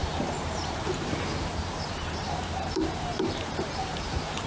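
Click-type torque wrench set to 15 foot-pounds clicking twice in quick succession, about three seconds in, on a cylinder head nut. It releases at once, showing the nut was already at close to the set torque.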